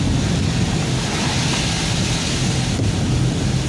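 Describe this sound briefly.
Inside a car driving on a wet road in the rain.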